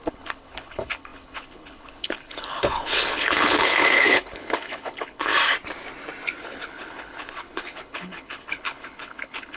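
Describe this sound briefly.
Close-miked eating sounds: loud slurps of cold naengmyeon noodles and broth.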